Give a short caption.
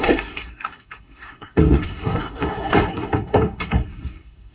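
Irregular knocks, clicks and scraping as the metal chassis and front control panel of a 1970s Peavey "The Bass" amplifier are handled and turned over on a wooden workbench.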